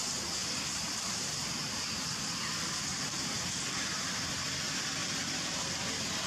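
Steady outdoor background noise: a constant low rumble under a high hiss, with no distinct sound standing out.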